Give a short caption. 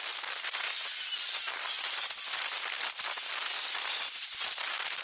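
Irregular rustling and scraping of hands working sisal twine on a bamboo frame.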